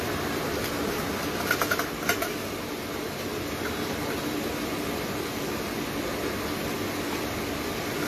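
A steady machine hum with a faint constant tone, with a few light clicks about one and a half seconds in.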